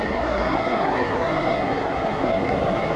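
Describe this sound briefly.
Wind rushing over a cyclist's action camera microphone while riding in road traffic: a steady noisy rush that swells and eases, with vehicle noise underneath.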